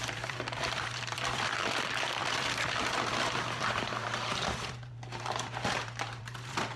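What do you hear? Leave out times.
Paper wrapping crinkling and crumpling as it is handled and pulled off a new carburettor.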